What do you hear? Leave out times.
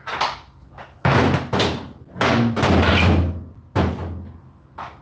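Irregular knocks and clatters of things being handled and set down, about a dozen in all.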